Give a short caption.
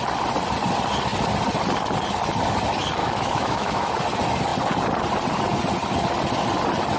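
Express train running, heard from inside a passenger coach: a steady rumble of wheels on rails and coach rattle, with a few scattered knocks.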